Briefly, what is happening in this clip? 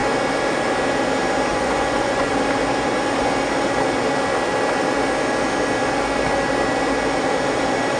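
Steady fan hum and hiss with a few constant tones over it, such as cooling fans or shop ventilation make, with no separate events.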